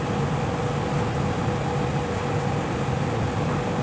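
Steady machine hum: a constant rushing noise with a low rumble and a faint steady whine, unchanging throughout.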